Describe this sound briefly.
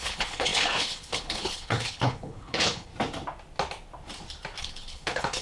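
Irregular knocks, taps and clicks with some rustling, from hand work on a ladder at a log-cabin ceiling: materials being handled and fitted overhead.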